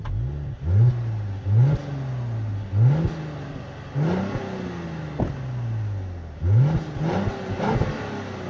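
Mercedes-Benz CLS 400's V6 engine heard at the exhaust tailpipe, revved while stationary: about seven quick throttle blips, each a fast rise in revs followed by a slower fall back to idle.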